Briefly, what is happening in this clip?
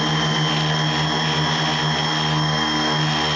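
Electric Xcottero quadcopter flying, its motors and propellers giving a steady buzzing hum with high, even whining tones over it.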